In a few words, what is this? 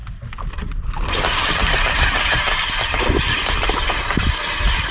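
fishing reel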